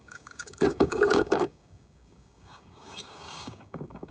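Toy cars being handled: a quick cluster of clinks and knocks about a second in, then a soft scraping rustle and a few lighter clicks near the end.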